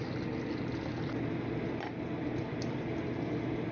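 Steady low hum of a kitchen, with one sharp clink of a metal ladle against the pot about halfway through as soup is ladled out.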